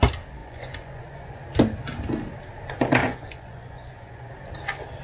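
Hand tools and plastic wiring connectors being handled on a workbench: a few short clicks and knocks, the loudest near the start and about one and a half seconds in, over a low steady hum.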